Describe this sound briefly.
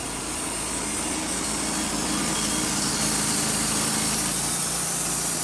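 Wood-Mizer LT35 hydraulic band sawmill running, its band blade cutting through an incense cedar log with a steady noise.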